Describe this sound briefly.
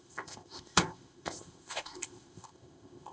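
Scattered clicks, taps and rustles of someone handling the recording device close to the microphone.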